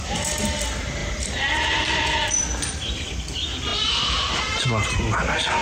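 Sheep bleating: about three drawn-out bleats, fairly faint, over low background noise.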